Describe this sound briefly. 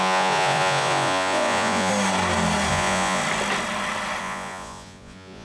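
Router motor of a homemade router lathe spinning down after being switched off.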